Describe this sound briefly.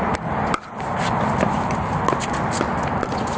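Pickleball paddles hitting a hard plastic ball in a doubles rally at the net.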